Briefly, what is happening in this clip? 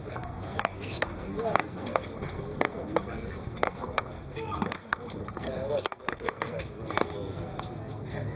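Paddleball being played: irregular sharp smacks of the rubber ball struck by paddles and rebounding off the concrete wall, with sneakers scuffing on the court. Players' voices chatter in the background.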